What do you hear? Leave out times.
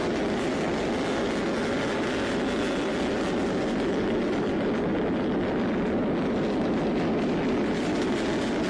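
Rocket engine of the SpaceX Starship SN5 prototype, a single Raptor, firing during its hop: a loud, steady, unbroken rumbling rush of exhaust noise.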